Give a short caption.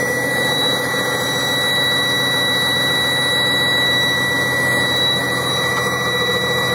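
6.7 L Cummins ISB diesel of a 2011 Freightliner M2 106 idling cold just after start-up, heard from inside the cab, under the steady high tone of the low air pressure warning buzzer.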